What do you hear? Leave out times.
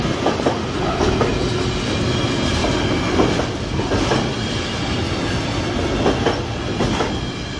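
Container flat wagons of a long freight train rolling past, the wheels clattering with repeated irregular knocks over the track.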